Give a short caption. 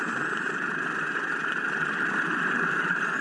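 Steady engine drone heard underwater, from the surface air-compressor engine that feeds a hookah diver's air hose.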